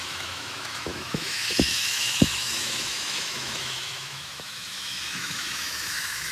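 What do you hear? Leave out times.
Model train locomotive running laps of a small track loop.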